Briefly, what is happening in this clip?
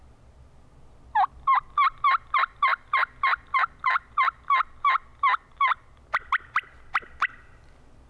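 Hen turkey calling done on a mouth call: strings of short, sharp yelps and clucks in several bursts.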